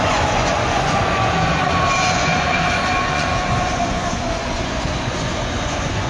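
Diesel trains running through the station: a steady low engine rumble with a faint whine that slowly falls in pitch. A DB Cargo Class 66 freight locomotive passes first, and a TransPennine Express Class 185 diesel unit approaches after it.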